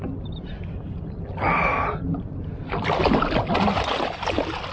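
Hooked Spanish mackerel thrashing and splashing at the water's surface beside a kayak, starting about three seconds in and running on. A brief high squeal sounds just before, about two seconds in.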